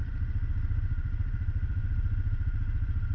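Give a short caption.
ATV engine running steadily at low trail speed, a constant low rumble with a steady high whine over it. A few knocks and clatters come through as the machine crawls over rocks.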